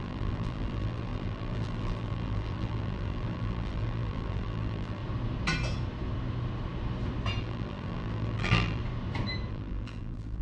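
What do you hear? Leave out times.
Steady low outdoor hum with a few short, sharp clinks.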